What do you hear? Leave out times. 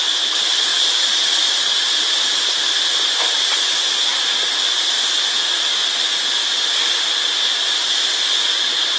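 Steady background hiss with a faint high-pitched whine running through it.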